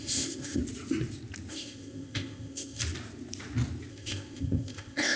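Handling noise at a lectern microphone: scattered light taps, clicks and shuffling over a steady low hum, with a louder short rustle near the end.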